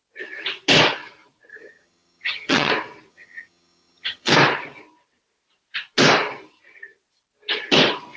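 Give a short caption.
Squat jumps.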